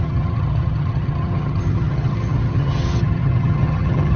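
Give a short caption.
Mercedes-Benz Citaro city bus with a Voith automatic gearbox, heard from inside the passenger cabin while driving.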